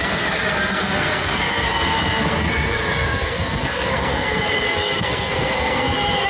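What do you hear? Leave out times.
A c2c Class 357 Electrostar electric multiple unit running in along the platform, its rumble with a whine of several tones slowly falling in pitch.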